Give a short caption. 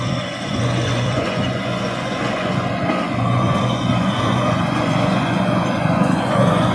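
Kubota farm tractor's diesel engine running under load while tilling a dry field, growing steadily louder as the tractor comes close.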